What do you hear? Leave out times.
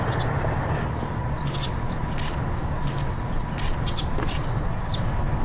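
Outdoor ambience: birds chirping in short, scattered calls over a steady low rumble.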